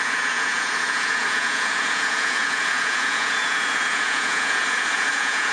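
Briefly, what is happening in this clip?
Eurocopter EC135 air ambulance helicopter running on the ground with its twin turbine engines and rotor turning before lift-off: a steady turbine whine over a rushing hiss.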